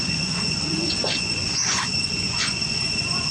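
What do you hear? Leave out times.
Steady high-pitched insect drone held on a few fixed pitches.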